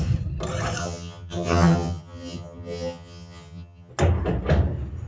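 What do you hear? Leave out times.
A metal spatula scraping and stirring flattened rice (chuda) in a metal kadai, in irregular strokes with short pauses between them.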